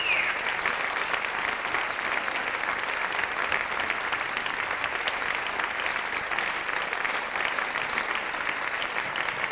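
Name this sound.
audience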